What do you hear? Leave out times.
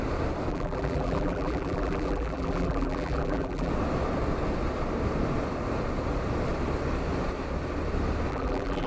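Motorcycle on the move through a road tunnel: a steady low engine hum under continuous road and traffic noise.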